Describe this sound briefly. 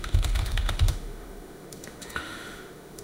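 Typing on a computer keyboard.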